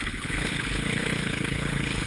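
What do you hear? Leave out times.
KTM 450 XC-F single-cylinder four-stroke dirt bike engine running at low revs as the bike is ridden slowly.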